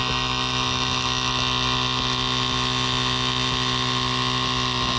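KaCio Mini 0.5 cc two-cylinder miniature steam engine running fast and steadily under steam, an even hum that holds the same speed throughout.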